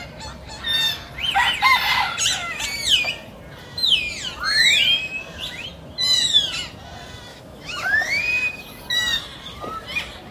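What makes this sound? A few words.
monkey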